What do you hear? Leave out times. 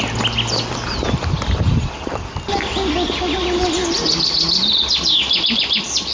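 Songbirds singing: short, high chirping phrases.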